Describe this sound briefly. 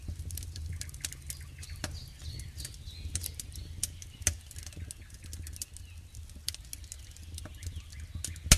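Wood campfire crackling, with irregular sharp pops over a low steady rumble.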